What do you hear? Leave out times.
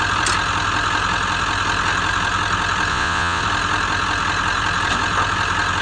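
Truck engine idling steadily, with a few brief knocks over it.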